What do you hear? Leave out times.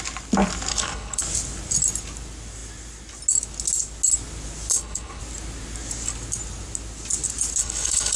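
Handling noise: after a near-silent start, scattered light clicks and rattles of small hard objects.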